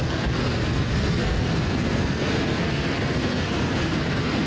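Tower block collapsing in an explosive demolition: a loud, continuous rumble and clatter of falling structure and debris, easing off a little near the end.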